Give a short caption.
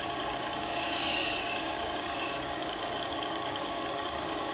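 Electric grinding machine for sharpening hair clipper blades, running with a steady motor hum.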